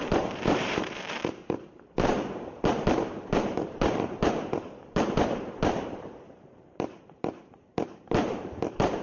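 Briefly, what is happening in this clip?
A 100-shot fireworks cake firing in rapid volleys of sharp shots and crackling bursts.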